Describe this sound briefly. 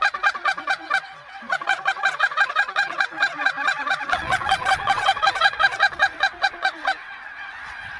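Snow geese honking.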